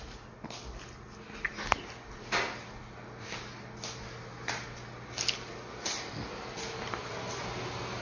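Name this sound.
footsteps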